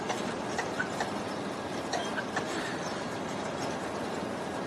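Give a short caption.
Steady mechanical din of industrial machinery running, with scattered light clicks and knocks.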